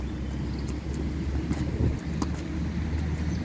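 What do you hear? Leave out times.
Tennis ball struck by rackets and bouncing on a hard court in a rally, a scatter of sharp pops over a steady low rumble.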